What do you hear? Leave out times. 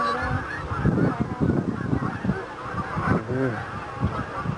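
A large flock of Canada geese honking, many calls overlapping without a break.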